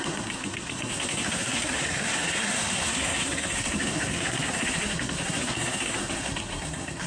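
Tata Ace mini truck's engine running with a steady, rapid clatter.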